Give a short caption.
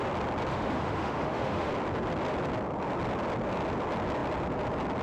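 Loud, steady rushing noise of a car driving along a paved road: engine, tyre and wind noise, with wind buffeting the microphone.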